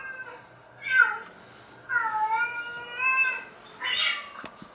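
A cat meowing repeatedly, about five meows in a row, the middle one long and wavering in pitch. A single sharp click comes shortly before the end.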